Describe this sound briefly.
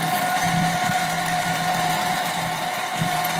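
Juki home sewing machine running steadily while free-motion quilting, its motor whine holding one pitch under the rapid stitching of the needle.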